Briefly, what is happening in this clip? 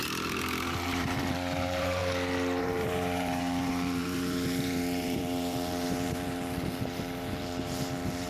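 Small 52cc engine of a motorized bicycle kit, about 2 horsepower, running under way.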